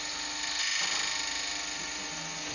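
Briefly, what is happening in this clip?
OTIS drum-type kitchen lift winding machine running as its drum turns and winds in the steel wire rope: a steady motor hum, with a higher rushing noise that swells and fades several times.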